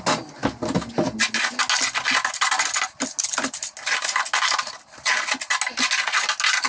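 Small steel pointing trowel scraping and clicking as lime mortar is taken off a board and pressed into the joints of a stone wall: a run of short, irregular scrapes and taps.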